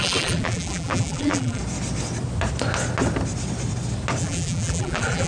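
Chalk writing on a blackboard, faint: short scratchy strokes and a series of sharp taps as the chalk meets the board.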